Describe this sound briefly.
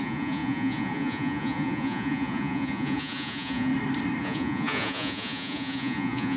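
Hand hammer striking a red-hot steel bar on an anvil, forging a hammer eye drift.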